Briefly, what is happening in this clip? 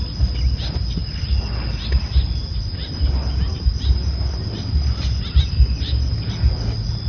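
Outdoor ambience.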